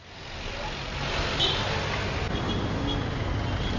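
City street ambience with car traffic running, fading in from silence over the first second. A brief high-pitched sound stands out about one and a half seconds in.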